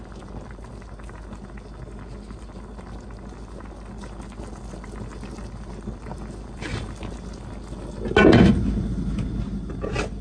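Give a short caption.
Broth boiling around whole red snappers and greens in an enameled cast iron pan.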